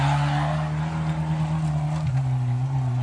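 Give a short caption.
1988 Suzuki Vitara's four-cylinder engine revving hard off-road.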